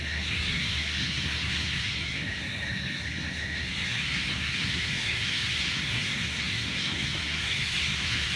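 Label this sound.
toy car motor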